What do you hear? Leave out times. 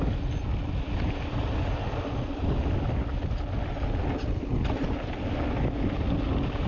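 Wind rushing and buffeting over a mountain biker's action-camera microphone while riding the trail, with a steady low hum underneath.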